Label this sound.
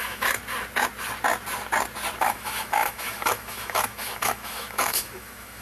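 scissors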